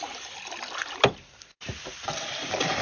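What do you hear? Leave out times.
Yellow plastic paddle stroking through river water beside a small metal boat, with water sloshing and splashing.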